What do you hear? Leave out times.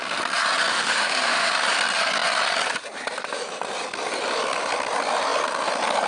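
Hand-cranked ice auger boring through lake ice.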